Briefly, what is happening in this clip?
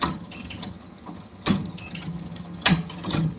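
Road bike drivetrain turned by hand in a workstand: the chain runs over a 10-42 SRAM XD cassette and Di2-shifted chainrings.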